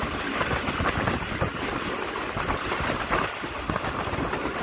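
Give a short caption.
Passenger train running at speed, heard from the carriage: a steady rush of wheels on rails and wind, with constant rattling.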